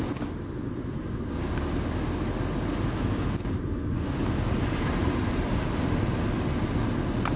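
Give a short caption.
Steady low rumble of coastal wind on the microphone mixed with the wash of surf breaking below.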